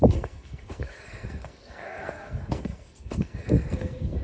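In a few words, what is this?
footsteps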